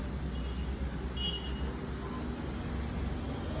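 Steady low rumble under an even hiss, with a brief high double tone about one and a half seconds in.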